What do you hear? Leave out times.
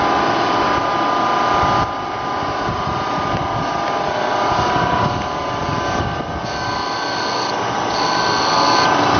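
Brown & Sharpe 1236 Micromaster hydraulic surface grinder running, its 5 HP wheel motor and hydraulics giving a steady whine. Later on the grinding wheel cuts steel, adding a hiss that comes and goes as the table traverses back and forth.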